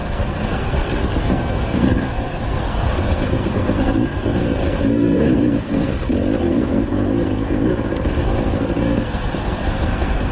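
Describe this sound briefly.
KTM 300 XC-W TPI two-stroke enduro engine running under the rider on a trail.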